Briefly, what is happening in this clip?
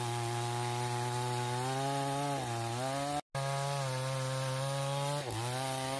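New NEWWEST chainsaw with a 22-inch bar cutting through a sonokeling (Indian rosewood) log, its two-stroke engine held at high revs under load, the pitch wavering as the chain bites.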